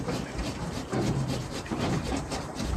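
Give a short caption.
Scuffing and rubbing as a man climbs onto the loaded bed of a pickup truck stacked with concrete blocks.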